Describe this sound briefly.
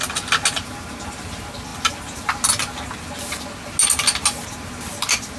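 Battery terminal hardware being tightened by hand with a wrench: scattered sharp metallic clinks and clicks in short clusters as the tool and connector lugs knock against the terminal posts and nuts of a deep-cycle marine battery.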